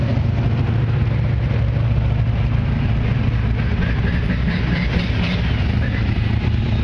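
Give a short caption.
Classic cars driving slowly past one after another, their engines' low exhaust note steady throughout.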